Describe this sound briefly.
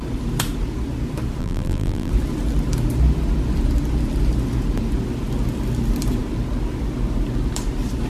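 A steady low rumble.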